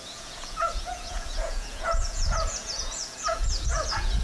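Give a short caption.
Small birds twittering with quick, high, falling chirps throughout.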